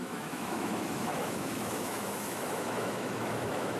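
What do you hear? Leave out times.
Keihan 3000 series electric train running through the station at speed without stopping.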